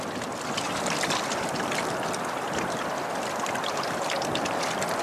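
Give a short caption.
River water lapping and rippling in a steady wash, with many small splashy ticks.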